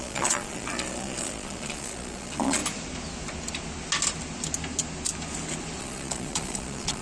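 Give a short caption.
A steady low engine hum, with scattered short metallic clinks and clanks of hand tools on metal.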